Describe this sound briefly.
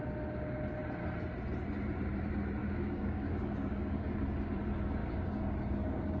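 Steady drone of a police helicopter flying at a distance overhead, a low rumble with a faint steady whine.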